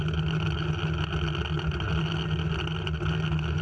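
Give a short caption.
Zipline trolley rolling down its steel cable at speed, a loud, steady hum and rumble of the pulley wheels mixed with wind rushing past the microphone.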